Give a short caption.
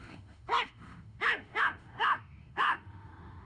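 Small dog barking at another dog.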